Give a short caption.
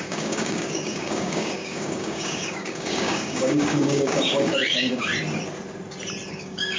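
Budgerigars flapping their wings in a wire cage as a hand reaches in to catch a jumbo budgie.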